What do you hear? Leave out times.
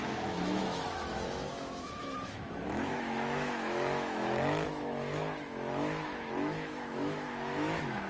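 A car doing donuts on pavement: the engine revs up and down while the tires spin and squeal.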